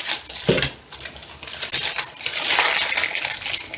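Plastic wrapping crinkling as it is snipped with scissors and pulled open by hand, with one soft knock under a second in.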